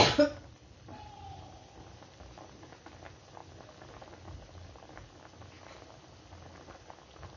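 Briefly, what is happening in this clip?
Stainless steel pot of chilli-and-fish broth at a rolling boil, bubbling and crackling steadily.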